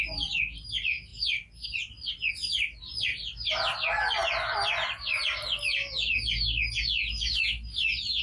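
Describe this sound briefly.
Birds chirping steadily.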